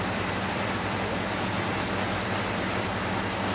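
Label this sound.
diesel locomotive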